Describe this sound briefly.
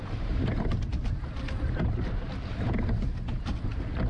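Racing shell being rowed: steady wind rumble on the microphone over water rushing along the hull.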